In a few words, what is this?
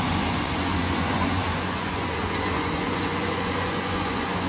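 excavator engine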